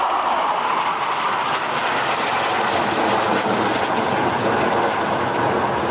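Jet noise from a low formation of Blue Angels F/A-18 Super Hornets, their GE F414 engines roaring overhead as one loud, steady rush.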